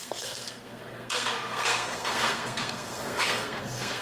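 Steel tape measure blade being pulled out, a scraping metallic rasp that starts suddenly about a second in and comes in several short pulls.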